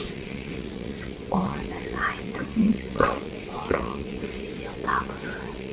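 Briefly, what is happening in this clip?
A woman whispering close to the microphone in short, breathy bursts, with small mouth clicks between them.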